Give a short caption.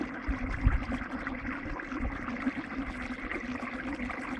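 Small brook trickling and splashing down a short drop over stones, a steady rushing water sound.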